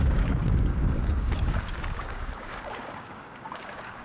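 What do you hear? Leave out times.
Shallow water sloshing and splashing as a hooked ladyfish is reeled to the surface around a wading angler's legs.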